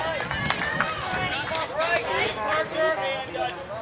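Several voices of spectators and players overlapping, calling out and chattering at a baseball game.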